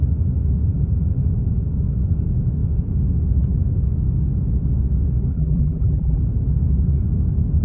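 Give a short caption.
Steady low rumble heard inside the cabin of an Airbus A330-300 airliner as it taxis, the engines and airframe droning evenly.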